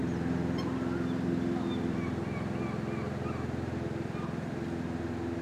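A steady low motor hum with faint, high, brief bird chirps and peeps over it.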